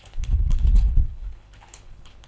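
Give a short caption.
Computer keyboard typing: a quick, irregular run of key clicks as a short line of text is entered.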